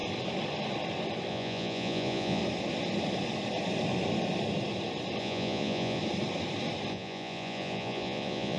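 Steady rushing noise with no rhythm or pitch, dipping slightly in loudness about three-quarters of the way through.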